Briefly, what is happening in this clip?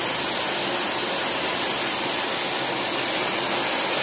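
Cabbage, peas and carrots sizzling steadily in hot ghee in a kadhai on a high flame, with soy sauce just added.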